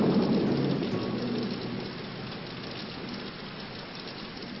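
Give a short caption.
The last acoustic guitar chord rings out.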